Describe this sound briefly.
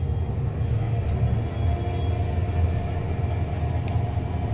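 Geared elevator traction machine running: motor and gearbox hum steadily as the sheave drives the hoist ropes.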